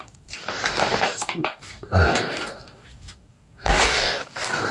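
Crinkling and rustling of a ration heater bag and meal pouch as the pouch is squeezed into the bag. It comes in irregular bursts with a short pause before a louder stretch near the end.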